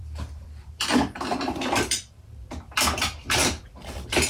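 Hard plastic blister packaging of a servo winch being handled, giving several short crinkles and taps over a steady low hum.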